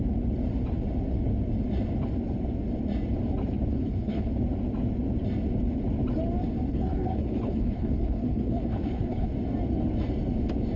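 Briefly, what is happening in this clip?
Steady low rumble of a car driving on a snow-covered road, heard inside the cabin: engine drone mixed with tyre and wind noise, with a few faint ticks scattered through.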